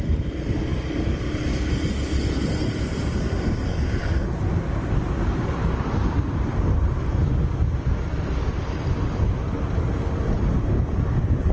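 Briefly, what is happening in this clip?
Wind buffeting the microphone on a moving motorbike, a loud steady low rumble mixed with road and engine noise.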